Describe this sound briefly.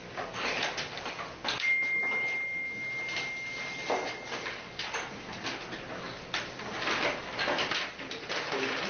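Papers and envelopes being handled on a meeting table: rustling, shuffling and knocks, with low indistinct talk around the room.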